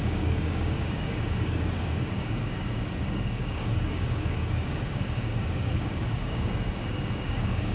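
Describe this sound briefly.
Steady engine hum and road noise inside the cabin of an Ashok Leyland BS VI diesel coach cruising on the highway, with short horn toots.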